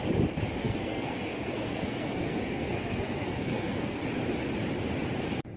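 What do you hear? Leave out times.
Wind rushing over the microphone, a steady rumbling hiss with a few stronger gusts.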